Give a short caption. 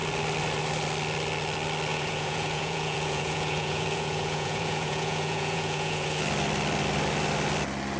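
The engine of a Berti E-Trail remote-controlled tracked flail mulcher running steadily at a constant pitch while mowing.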